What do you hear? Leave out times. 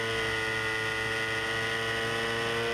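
Stock 2018 Yamaha R6's 600 cc inline-four engine at full throttle, heard onboard with wind noise.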